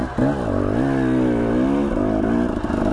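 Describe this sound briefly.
Dirt bike engine revving as it is ridden, its pitch climbing and falling over and over with the throttle.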